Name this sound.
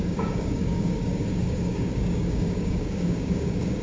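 spatula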